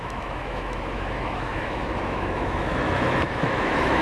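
A vehicle's steady low rumble and hiss, growing gradually louder.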